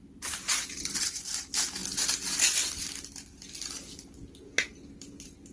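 Packaging crinkling and tearing as a boxed item is unwrapped, a burst of rustling for about three seconds, then one sharp click.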